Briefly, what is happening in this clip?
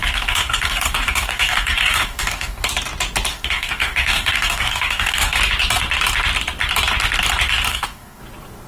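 Stock HK Gaming GK61 60% mechanical keyboard.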